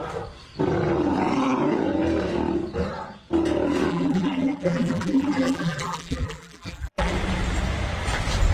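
A lion and a tiger fighting: loud, rough roaring and growling in three long bursts, each broken by a brief pause. The sound cuts off suddenly about seven seconds in, giving way to a lower, rumbling stretch.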